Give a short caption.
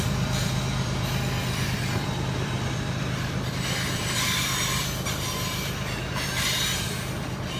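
Freight train of Sultran sulphur gondola cars rolling across a short railway bridge: a continuous rumble of steel wheels on rail over a low hum.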